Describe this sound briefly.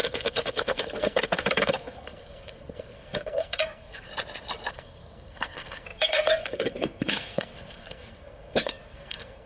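Metal camp cookware clinking and knocking.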